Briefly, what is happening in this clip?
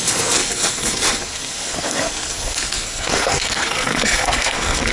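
Water splashing and trickling around an inflatable boat while a hooked fish is hauled aboard and handled on the boat floor.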